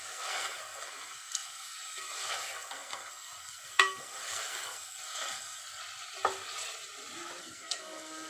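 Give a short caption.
Chicken pieces frying in a metal pot with a steady sizzle while a metal ladle stirs and scrapes them in slow strokes.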